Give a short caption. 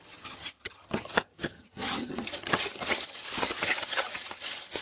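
Clear plastic bag crinkling and rustling as it is handled and pulled from a cardboard mailing box.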